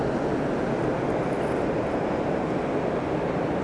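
Steady rushing of a fast, swirling river current and rapids.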